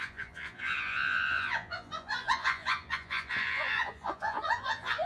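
A high-pitched voice squealing and cackling in quick short calls, with one longer shriek about half a second in.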